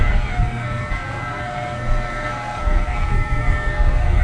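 Electric hair clippers with a guard comb buzzing steadily while cutting a dog's coat: a low hum with a thin whine above it.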